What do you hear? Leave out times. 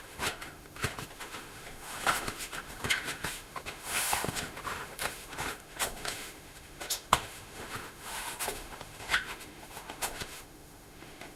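Hands working a rubber inner tube into a bicycle tyre on its rim: faint, irregular rubbing of rubber with many small clicks and taps against the wheel.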